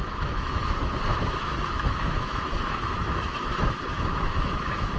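Steady wind noise on the microphone over water rushing past the hulls of a Hobie Cat catamaran under sail.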